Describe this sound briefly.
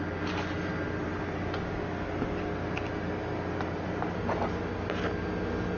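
Light clicks of a metal spoon against a metal tray while powder is scooped over a candied apple.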